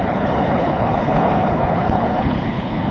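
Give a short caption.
Ocean surf and wind buffeting the microphone in a steady rush.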